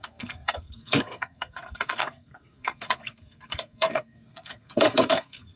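Irregular sharp clicks and taps from hands handling fishing gear on a bamboo platform, with a quick cluster of louder clicks about four and a half seconds in.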